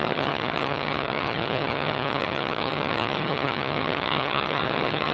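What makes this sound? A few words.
rain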